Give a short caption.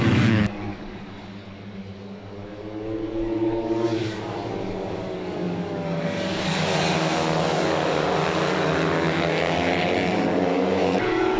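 A pack of small racing motorcycles at high revs on track, engine pitch climbing through the gears and dropping on each shift as several bikes pass. The sound changes abruptly a few times.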